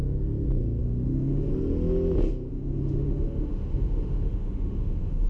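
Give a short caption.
Audi RS6's twin-turbo V8 heard from inside the cabin, accelerating hard through the gears, its pitch climbing and dropping back at each shift.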